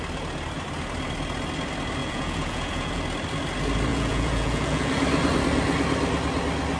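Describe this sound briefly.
Cheoy Lee 42 sportfisher's engines running at speed.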